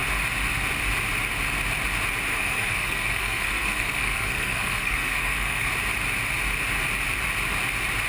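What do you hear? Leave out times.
Sport motorcycle cruising steadily at highway speed, heard from a camera mounted on the bike: the engine's steady drone mixed with rushing wind.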